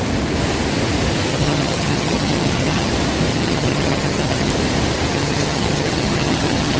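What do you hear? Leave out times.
Steady, even rushing noise, with a few faint short clicks over it.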